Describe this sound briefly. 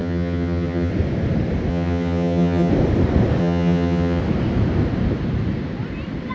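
Wind gusting against the microphone over the steady wash of breaking surf.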